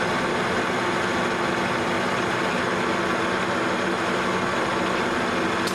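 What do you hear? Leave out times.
Clanks and clicks of the lathe's levers being set.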